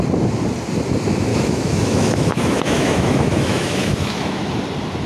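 Sea surf breaking and washing over a rocky shoreline, with wind buffeting the microphone.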